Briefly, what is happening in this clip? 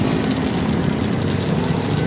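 Flat cakes frying in oil on a wide metal pan, a steady sizzle.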